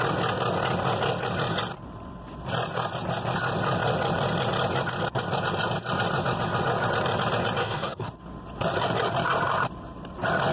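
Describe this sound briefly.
Scroll saw running, its blade stroking up and down as it cuts curved pieces out of a wooden blank, with the cutting noise steady apart from a few brief breaks.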